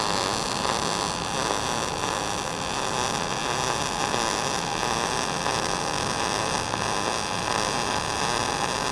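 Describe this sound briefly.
MIG welding arc running one long, continuous bead, a steady sizzle with no breaks.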